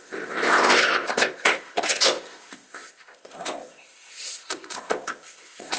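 Ratchet tie-down strap being tightened on a car trailer: the webbing is pulled through with a rasp, then the ratchet clicks in quick, uneven runs, densest near the end.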